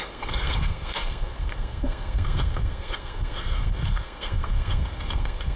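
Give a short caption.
Close-up chewing of a mouthful of watermelon.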